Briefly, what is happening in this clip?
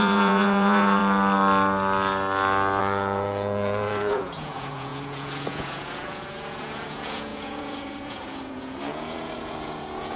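Gasoline engine of a radio-controlled aerobatic airplane in flight, a steady pitched drone.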